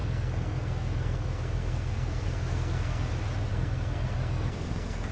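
Vehicle engine idling steadily, a low even hum.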